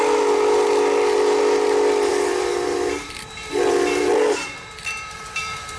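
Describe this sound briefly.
Nathan six-chime steam whistle on steam locomotive FEC 148 sounding a chord: a long blast, a short one.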